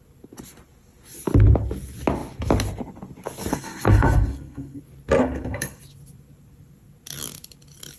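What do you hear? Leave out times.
A cardboard box being handled on a wooden tabletop: a few knocks and thuds with rubbing in between.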